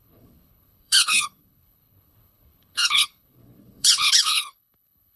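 A squeaky plush chick toy being squeezed, giving short high-pitched squeaks that dip in pitch at the end. They come in small groups: one about a second in, another near three seconds, a quick run of three around four seconds, and one more near the end.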